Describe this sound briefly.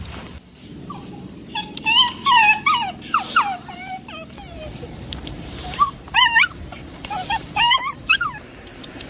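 A small dog whining and whimpering in high, wavering cries that rise and fall in pitch, in two bouts.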